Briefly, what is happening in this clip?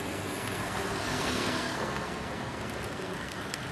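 Road traffic passing close by.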